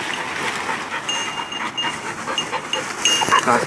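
A dog, the young English setter, panting, with short high chirps at a steady pitch coming and going behind it.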